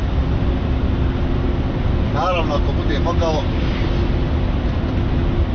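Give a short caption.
Heavy truck driving at steady cruising speed, heard inside the cab.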